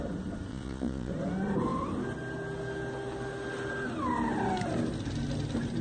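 Stepper motors salvaged from a Canon copier drive a homemade CNC plotter's bed and belt axis, whining as they move. The whine rises in pitch as they speed up, holds steady for about two seconds, then falls as they slow.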